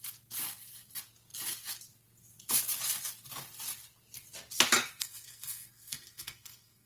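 Scattered short rustles and scrapes of hands and a ruler moving over a sheet of rolled-out cookie dough on baking paper, the loudest about two and a half and four and a half seconds in.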